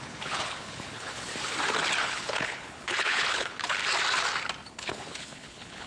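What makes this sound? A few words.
skis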